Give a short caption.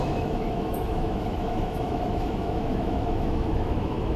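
MTR West Rail Line electric multiple-unit train running alongside an underground platform: a steady rumble of wheels on rail, with the whine of the traction motors on top.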